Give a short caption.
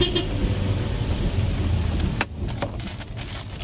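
Car driving, heard from inside the cabin: a steady low engine hum and road noise.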